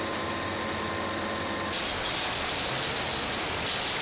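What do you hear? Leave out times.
Palm oil mill machinery running: a steady mechanical hum with several held tones.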